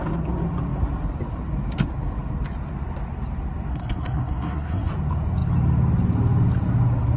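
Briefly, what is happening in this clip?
Close-miked chewing and mouth sounds of someone eating Chicago-style stuffed pizza.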